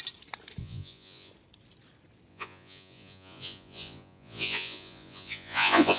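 Shards of broken glass clinking together as they are picked up by hand from among dry leaves and twigs. A quick, loud cluster of clinks comes near the start, then scattered lighter clinks and rustling.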